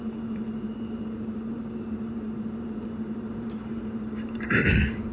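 A steady low hum, with a few faint clicks from the rubber keys of a Texas Instruments TI-83 Plus graphing calculator as they are pressed. A brief, louder noise comes near the end.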